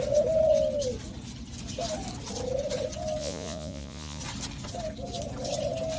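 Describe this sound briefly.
Spotted doves cooing.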